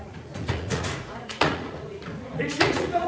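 A few sharp wooden knocks and a slam as the illusion's large blade panels are pulled out of the wooden boxes, then a held voice sound near the end.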